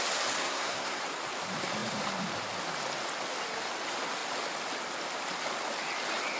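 A cast net smacks into a shallow, rocky river with a short loud splash, followed by the steady rush of the river's current over stones.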